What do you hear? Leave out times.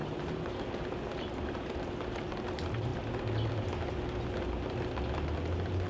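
Steady rain falling on leaves, with scattered short high chips from small birds such as hummingbirds and finches.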